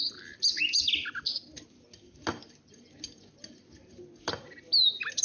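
Small birds chirping in quick, high calls that slide up and down, in two spells near the start and near the end. In between come two sharp clinks from a steel cake tin being brushed with oil.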